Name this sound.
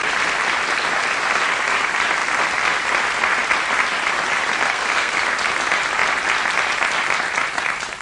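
applause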